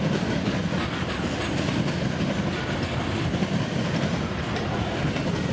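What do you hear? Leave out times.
Long CSX freight train of open-top hopper cars rolling past close by: a loud, steady rumble and clatter of steel wheels on rail.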